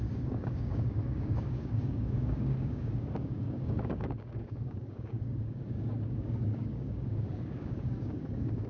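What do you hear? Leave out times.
Tatra T4R tram running along the track, heard from inside the car.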